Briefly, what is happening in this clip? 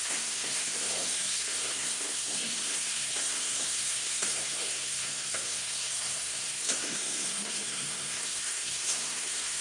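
Chicken pieces sizzling steadily as they fry in oil in a metal wok, with a metal spatula stirring and scraping against the pan in scattered clicks.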